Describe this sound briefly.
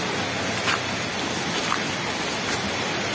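Steady rushing outdoor background noise with an even high hiss above it and a few faint ticks.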